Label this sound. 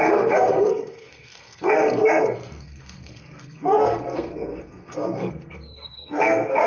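dog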